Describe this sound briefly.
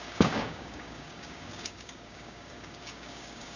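Gift wrapping paper crinkling and rustling in short scattered snaps as a present is handled and unwrapped.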